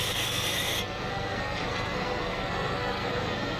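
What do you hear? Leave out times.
OCA debubbler pressure chamber starting up.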